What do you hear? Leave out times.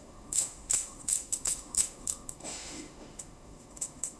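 Hand-twisted salt grinder clicking as it is turned and grinds salt.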